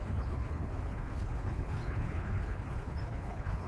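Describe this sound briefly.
Boeing 747-400F's four jet engines running in a steady low rumble that swells and eases slowly. Short high bird chirps come and go over it.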